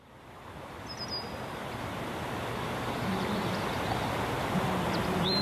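Outdoor pond ambience fading in from silence to a steady, even hiss. Short high bird chirps come about a second in and again near the end.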